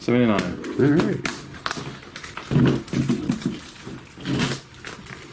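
Plastic comic-book bags crackling, with light taps as bagged comics are handled and laid on a table.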